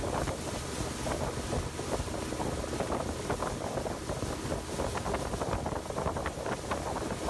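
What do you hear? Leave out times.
Strong wind buffeting the microphone on a fast-moving motorboat, over the steady drone of its engine and water rushing past the hull.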